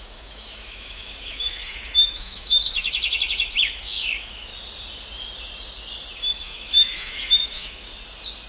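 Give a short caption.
Birdsong ambience: high chirps, whistles and rapid trills from small songbirds in phrases that keep recurring.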